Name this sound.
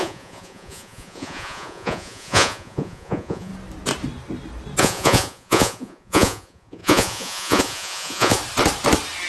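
power tool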